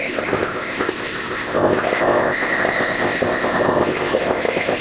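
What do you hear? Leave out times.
Yamaha V-Max 1200's V4 engine under way on the road.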